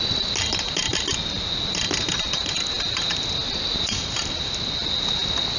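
Crickets chirring steadily at one high pitch, with scattered light clicks and taps and one sharp click about four seconds in.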